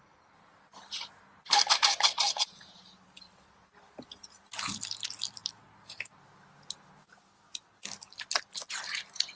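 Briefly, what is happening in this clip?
Wire whisk clinking and scraping against a glass mixing bowl in short bursts while stirring a thick chocolate batter.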